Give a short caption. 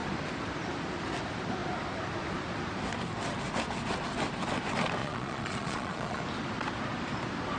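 A knife slicing through the knobbly rind of a whole jackfruit and the fruit being pried open by hand, heard as scattered sharp clicks and crackles over a steady background hiss.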